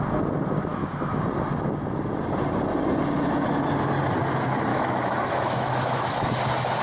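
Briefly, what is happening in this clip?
Passenger train passing close by at speed, hauled by a diesel-electric locomotive.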